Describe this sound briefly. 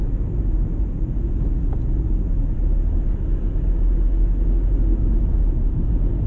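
A car driving steadily along a road: a constant low rumble of engine and tyres on the road surface.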